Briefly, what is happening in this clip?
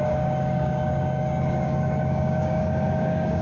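Iveco Cursor 8 CNG six-cylinder engine and Voith automatic gearbox of a Solaris Urbino 12 city bus running under way, heard inside the passenger cabin: a low drone with a whine that slowly falls in pitch.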